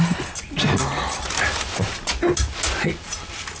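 A man's short, muffled grunts and whimpering cries, with scattered knocks and scuffling, as of a bound person struggling inside a cloth sack on the ground.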